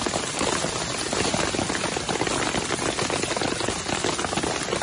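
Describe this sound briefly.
Bacon sizzling and crackling in a small frying pan over a wood fire, a dense, steady crackle, with rain pattering around it.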